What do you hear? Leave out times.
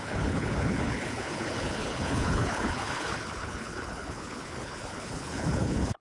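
Wind blowing on the microphone.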